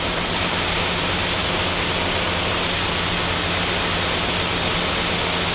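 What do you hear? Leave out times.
Steady in-flight drone of a homebuilt Dyke Delta's Mazda rotary engine and rushing air, picked up through the aircraft's intercom: an even hiss over a constant low hum.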